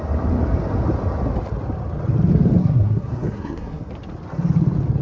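Fishing boat's engine running at sea, a low rumble that swells and eases, with wind buffeting the microphone.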